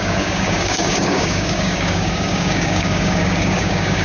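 Tractor engine running steadily, a low drone that grows louder at the start, with a brief rattle about a second in.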